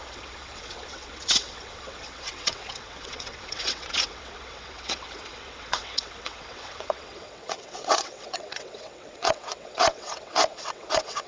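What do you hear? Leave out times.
A cleaver slicing lemongrass on a round wooden chopping block.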